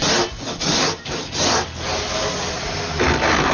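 Hand sanding and rasping of an expanded-polystyrene (EPS) foam surfboard blank being shaped, in back-and-forth strokes about two to three a second. About halfway in it turns to steadier rubbing, with a louder stretch near the end.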